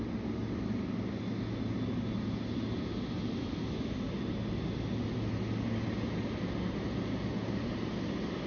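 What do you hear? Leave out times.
Jet turbine running steadily: dense, even engine noise with a thin high whine held throughout.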